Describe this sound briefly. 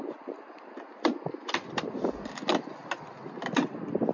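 Plastic trim on a VW Golf Mk6's inside door panel being pried at with a plastic trim tool: a string of sharp clicks and snaps.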